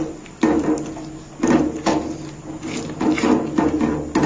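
Silicone spatula stirring and scraping thick mango halwa in a nonstick kadai: soft, irregular squelching strokes of the paste against the pan, over a faint steady hum.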